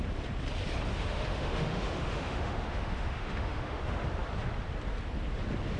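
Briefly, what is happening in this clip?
Surf breaking and washing over shoreline rocks.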